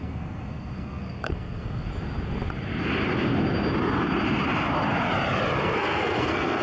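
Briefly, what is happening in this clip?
Cessna Citation Encore business jet's twin turbofan engines at takeoff power.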